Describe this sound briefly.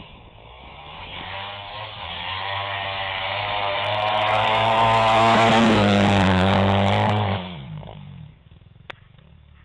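Yamaha dirt bike engine revving up and backing off over and over, its pitch rising and falling as the rear wheel spins in snow.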